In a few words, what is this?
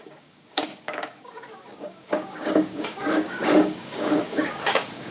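nail gun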